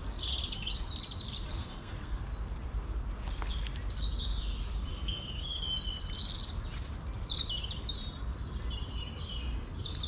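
Several songbirds singing at once in spring, overlapping chirps and trills, over a steady low rumble.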